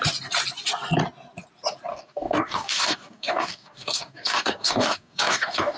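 Crinkly plastic packaging rustling as it is pulled and handled, with light clinks of a porcelain paint palette, in irregular short crackles.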